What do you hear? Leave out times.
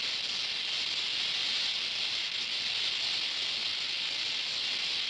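Oxy-acetylene welding torch flame hissing steadily as it melts a puddle for a vertical weld on steel plate.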